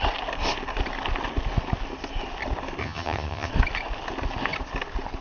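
Raleigh Ascent mountain bike rattling and clattering over a rough, stony dirt road, with irregular knocks from the tyres and frame on the bumps and one harder knock about three and a half seconds in.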